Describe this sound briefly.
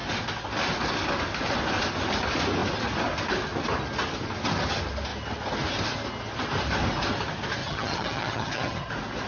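CrushR truck-mounted dumpster compactor's heavy roller drum crushing wood and scrap debris in a steel roll-off dumpster: a loud, continuous run of cracking, crunching and clattering.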